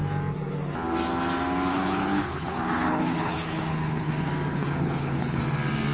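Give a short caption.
Motorcycle engines accelerating and slowing as the bikes ride through corners, the engine pitch repeatedly rising and falling. The sound jumps abruptly a few times.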